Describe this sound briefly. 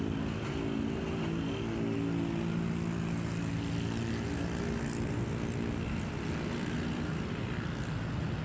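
Steady, deep drone of a C-130 Hercules four-engine turboprop flying over, mixed with the rumble of a passenger train pulling away. The drone holds steady in level throughout.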